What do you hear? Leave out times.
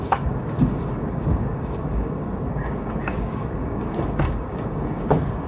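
Scattered light knocks and taps as a cement board strip is handled and pressed into place against the insulated wall beside a window frame.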